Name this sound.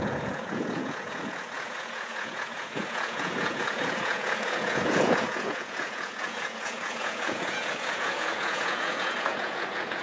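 truck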